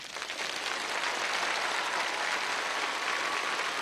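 Large crowd applauding, swelling over the first second and then holding steady.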